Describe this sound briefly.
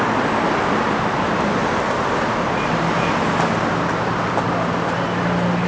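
Street ambience of passing car traffic: a steady wash of road noise.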